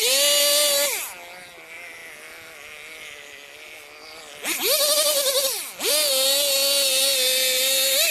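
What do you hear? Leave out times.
Small two-stroke engine of a vintage Stihl garden tool being worked.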